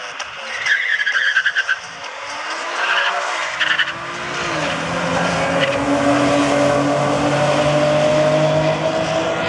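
A 1986 Dodge Omni and an Infiniti launching from the line on a drag strip. Tyres squeal briefly about half a second in, then the engines rev hard, rising in pitch. The pitch drops at a gear shift about four and a half seconds in, climbs again and drops at another shift near the end.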